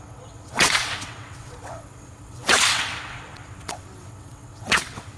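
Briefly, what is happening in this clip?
Cowhide Australian stock whip with a four-plait thong being cracked overhead.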